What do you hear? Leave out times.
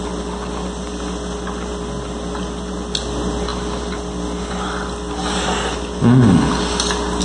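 A person eating with a metal fork: soft chewing and a few light clicks of the fork on the plate, over a steady electrical hum.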